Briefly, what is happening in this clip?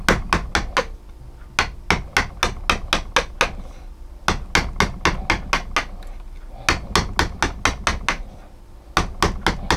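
Fine-toothed hand saw cutting a wooden handle scale clamped in a vise.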